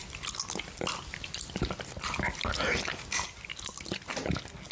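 Close-miked wet licking and slurping of orange juice off a glass plate: irregular lip smacks, tongue clicks and sucks with no steady rhythm.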